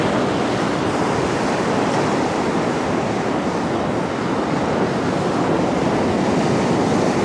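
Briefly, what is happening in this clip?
Ocean surf breaking on a beach.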